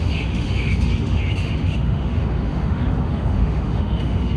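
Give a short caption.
Small birds chirping and calling on and off.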